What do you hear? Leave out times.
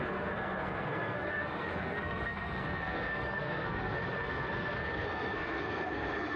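Airplane engines running steadily.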